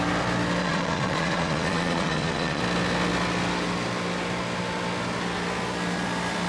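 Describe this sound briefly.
Maytag 45-pint dehumidifier running with a steady hum from its fan and compressor; the loud rattle in the hum comes from the water bucket vibrating with the compressor.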